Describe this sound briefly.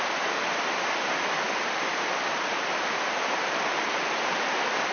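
Heavy rain falling on an 80-micron UV greenhouse plastic sheet: a steady, dense hiss with no single drops standing out.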